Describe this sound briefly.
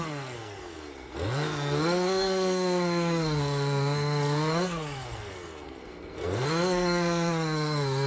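Husqvarna 345 two-stroke chainsaw making test cuts through a log at full throttle, its engine pitch sagging under load in each cut and dropping back to idle between them.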